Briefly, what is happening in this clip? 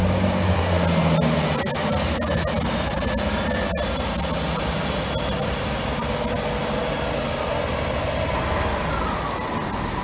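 A locomotive-hauled test train running past: the coaches rumble steadily over the track.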